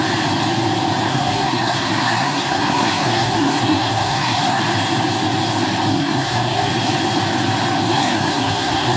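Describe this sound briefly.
Helicopter running on the ground, its turbine engine and rotors making a loud, steady rush with a steady whine over it.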